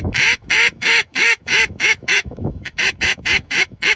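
A duck call blown in a rapid string of loud, even quacks, about three or four a second, with a short break about two and a half seconds in before the quacking carries on.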